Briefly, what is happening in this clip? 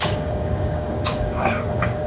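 Mouth sounds of eating.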